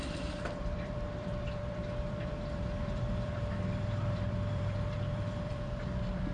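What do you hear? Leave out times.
Industrial single-needle lockstitch sewing machine stitching thin fabric in two runs, each starting and stopping abruptly, with a few sharp clicks and a steady hum underneath. This is a test seam after the feed dog and the upper and lower thread tensions were set light to cure puckering.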